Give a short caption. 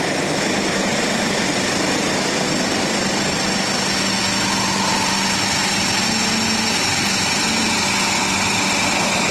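De Havilland Canada DHC-5 Buffalo's two General Electric T64 turboprop engines running as the aircraft taxis. A steady high turbine whine sits over a low propeller hum.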